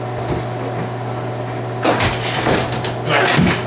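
A steady low electrical hum with hiss. From about two seconds in come a series of knocks, bumps and rustles, with a louder thump near the end, like something being handled or a door or cupboard being worked close to the microphone.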